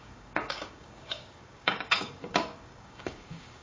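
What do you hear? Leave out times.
Steel tire iron clinking against the lug nuts of an alloy car wheel as the nuts are loosened one after another. The sharp metallic clicks come in irregular bunches.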